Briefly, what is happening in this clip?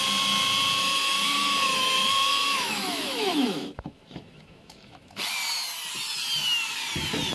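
Corded electric drill boring a hole through the bottom of a plastic tub. Its motor whine dips and rises as it bites, holds steady.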